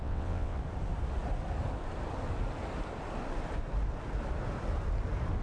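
Fast mountain river rushing over rocks in rapids, a steady loud wash of water, with wind buffeting the microphone.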